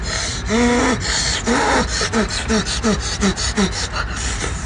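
A man's short voiced gasps while eating noodles: a quick run of about six brief, falling 'hah' breaths at roughly three a second in the middle.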